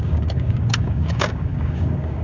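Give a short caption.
Car driving, heard from inside the cabin: a steady low rumble of engine and road noise.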